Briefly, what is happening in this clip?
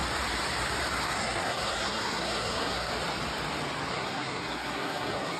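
O-scale model train running across a metal truss bridge.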